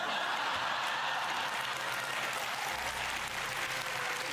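Studio audience applause breaking out suddenly and holding steady.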